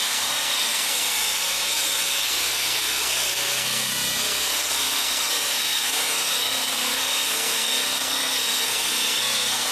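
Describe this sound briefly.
Electric drill with a rotary sanding attachment running continuously against wood: a steady rasping hiss under a high motor whine.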